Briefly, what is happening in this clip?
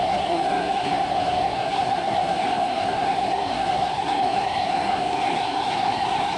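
Small gas turbine of a 1:5.7-scale radio-controlled EC-145 model helicopter running with a steady high whine while its four-blade rotor turns.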